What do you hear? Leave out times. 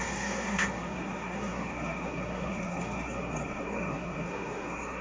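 Steady low electrical hum of aquarium equipment.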